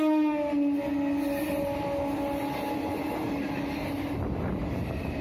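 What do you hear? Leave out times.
Indian Railways EMU local train sounding one long horn blast as it approaches at speed.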